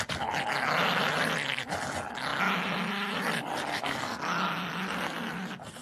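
Puppy growling in play while biting and tugging at a toy held in a hand, a steady low growl that breaks off briefly near the end.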